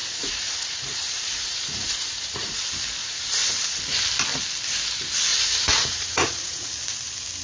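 Spiced vegetables and tomato paste frying in a stainless steel pan: a steady sizzle while a metal spoon stirs and scrapes, clinking against the pan a few times, loudest about five and a half seconds in.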